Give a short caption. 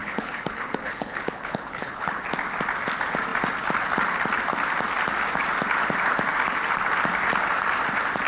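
Audience applauding, many hands clapping together.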